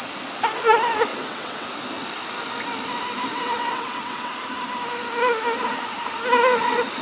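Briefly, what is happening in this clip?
A faint, steady, high-pitched insect trill.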